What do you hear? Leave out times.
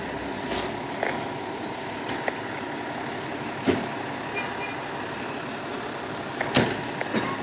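A fire engine pumper's diesel engine running steadily as the truck maneuvers at low speed.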